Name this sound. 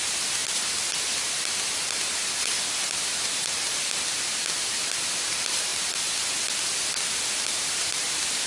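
clicking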